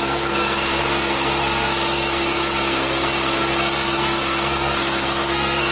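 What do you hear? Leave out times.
A motorcycle engine running at steady revs, holding one even pitch.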